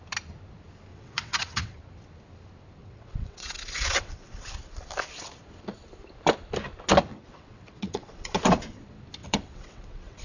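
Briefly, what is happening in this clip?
An aluminium telescoping ladder being handled and extended.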